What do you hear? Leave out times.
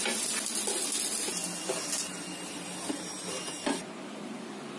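Oil sizzling in a frying pan around stuffed chapathi rolls as they are lifted out with a metal spatula, with a few clicks of the spatula against the pan.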